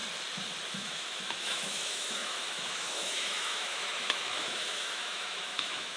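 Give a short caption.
Rice and meat sizzling in a hot pot while being stirred.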